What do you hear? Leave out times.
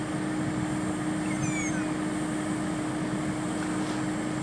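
Steady low hum of an idling vehicle engine.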